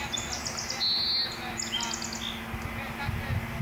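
A songbird chirping outdoors: three or four short, rapid high trills in the first half, over a faint steady hum. A low rumble picks up near the end.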